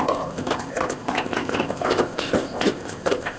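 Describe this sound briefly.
Half-grown chickens pecking feed off the floor: a dense, irregular patter of beak taps.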